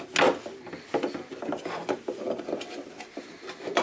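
Aluminium parts of an LED street light fitting knocking, clicking and scraping together as the arm tube is handled and fitted onto the housing, with a louder knock about half a second in and another near the end.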